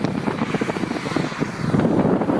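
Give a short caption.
Wind buffeting the microphone out of the open window of a moving car, over the car's road noise.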